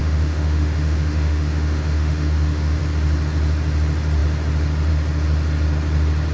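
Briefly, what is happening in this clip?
Diesel engine of a standing passenger train idling, a loud, steady, deep hum with a fainter hum an octave or two above.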